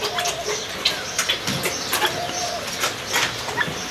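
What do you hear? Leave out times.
A caged partridge (titar) making soft, short calls, with scattered light clicks and chirps throughout.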